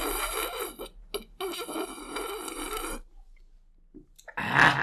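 Exaggerated close-miked mouth sounds from a mukbang eating and drinking clip. A long noise stops sharply about three seconds in, and after a short near-quiet pause with small clicks a loud burst comes near the end.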